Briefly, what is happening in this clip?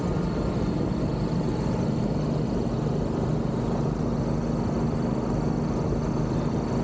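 Golf cart driving over packed beach sand: a steady rumble of wind and tyres with a constant motor hum and a thin high whine.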